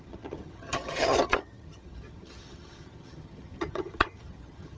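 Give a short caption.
Hand woodworking tools on wood.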